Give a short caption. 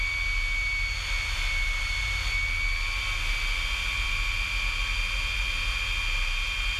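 North American F-100 Super Sabre's Pratt & Whitney J57 turbojet running steadily: a loud, high whine over a deep rumble.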